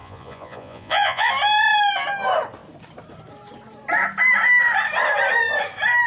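Two rooster crows: the first starts about a second in and lasts a second and a half, the second starts about four seconds in and runs a little over two seconds.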